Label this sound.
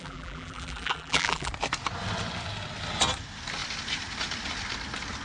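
steel lintel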